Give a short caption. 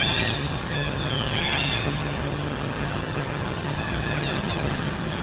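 Monkeys calling.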